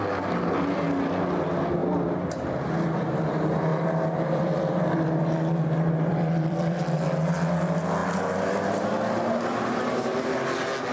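A pack of V6 modified race cars lapping together at speed, several engines running hard at once with overlapping notes that rise and fall in pitch through the bends.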